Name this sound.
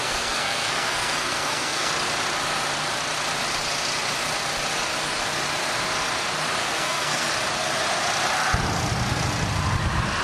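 jet engine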